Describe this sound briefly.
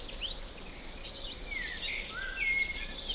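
Birdsong chorus: many small birds chirping and trilling at once.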